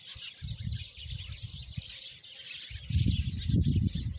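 Outdoor ambience of small birds chirping continuously, under a low, uneven rumbling that grows much louder about three seconds in.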